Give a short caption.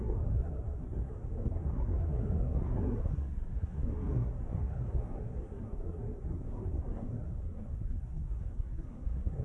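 Wind buffeting the camera microphone on a tandem paraglider in flight: loud, low, steady noise that thins briefly a few times.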